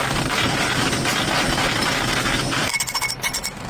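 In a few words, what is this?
coffee grinder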